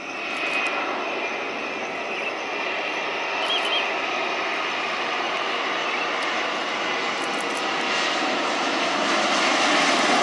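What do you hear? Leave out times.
Rolls-Royce Trent 7000 turbofans of an Airbus A330-900neo coming in to land: a steady jet rumble and whine that grows as the airliner approaches and is loudest as it passes. A whine falls in pitch as it goes by.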